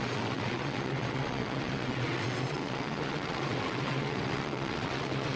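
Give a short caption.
Freight train of container flatcars rolling past, a steady rumble of steel wheels on rail.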